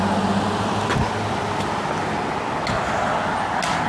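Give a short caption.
A car passing on the road.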